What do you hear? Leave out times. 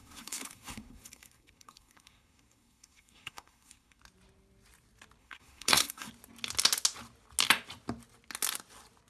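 Glossy slime squished, poked and stretched by hand, giving sticky crackling clicks and pops.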